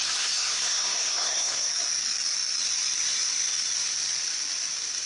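Grated-potato pancake mixture frying in hot oil in a pan: a loud, steady crackling sizzle that eases gradually.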